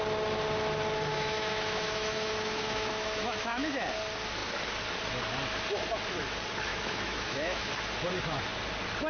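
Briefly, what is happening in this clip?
Concrete mixer truck running with its engine held at a steady raised speed, its pitch stepping up and down a few times.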